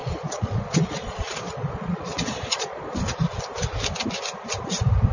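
Marker pen tracing around a paper pattern onto layered fabric: short scratchy strokes that come in quick runs about two and a half and four and a half seconds in, with light rustling of the paper and cloth as the hands move.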